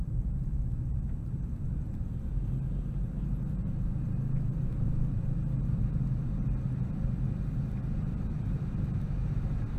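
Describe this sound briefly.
Steady low rumble of a car's engine and tyres heard from inside the cabin while driving.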